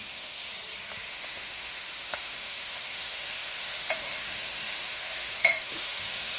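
Chopped cabbage and tomato sizzling steadily in hot ghee and oil in a pressure cooker. A steel ladle stirs them and knocks against the pot three times. The last knock is the loudest and rings briefly.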